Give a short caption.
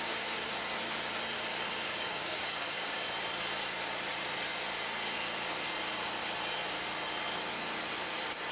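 Baker 18 band sawmill sawing a seasoned spruce log, its 23 HP Briggs & Stratton engine running steadily under load as the band blade cuts, with an even, continuous noise. The band was pretty dull, in the owner's view.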